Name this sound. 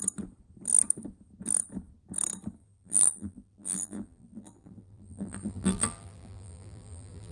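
ratchet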